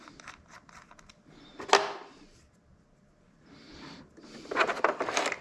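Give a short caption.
Irregular clusters of sharp clicks and knocks of hard objects, with short pauses between the clusters.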